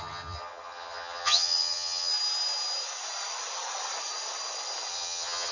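Red corded circular saw starting with a sudden rising whine about one and a half seconds in, running at a steady high pitch for about four seconds, then released and winding down near the end.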